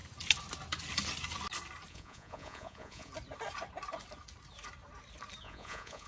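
Chickens clucking in short, repeated calls, with a few light clicks of footsteps near the start.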